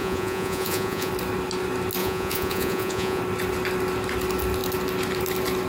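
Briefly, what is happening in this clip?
Cockatiels pecking and husking seed in a plastic tray: faint, irregular small clicks of beaks on seed and plastic, over a steady hum.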